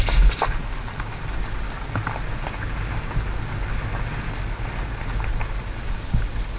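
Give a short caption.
Mountain bike tyres rolling over gravel and dirt.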